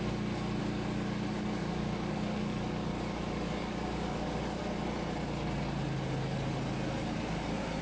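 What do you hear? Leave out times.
Petrol cylinder lawn mower engine running steadily with a scarifier cassette fitted.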